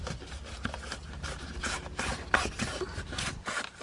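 Fingers pressing a rubber dashboard trim strip back into its channel, making a run of short rubbing and scraping sounds over a low rumble.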